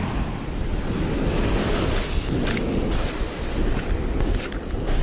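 Ocean surf washing up the beach and foaming around the feet, with wind buffeting the microphone as a low rumble.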